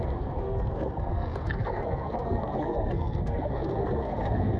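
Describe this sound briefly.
Seawater sloshing and splashing along a surfboard as the surfer paddles it through small swell, close to the board, with scattered small splashes and drips.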